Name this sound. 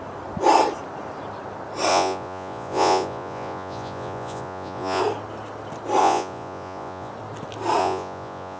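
breathing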